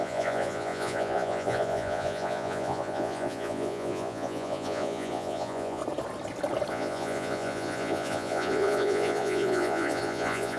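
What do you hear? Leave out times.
Garden water feature: a steady stream of water falling from a spout into a bamboo piece and basin, splashing without a break.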